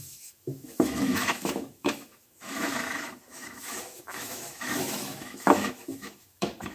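Braided rope rubbing and sliding through hands and over a wooden board as a knot is tied and drawn tight, in a string of short bursts.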